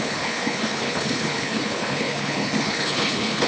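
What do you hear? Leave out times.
Steady, even hiss of room background noise.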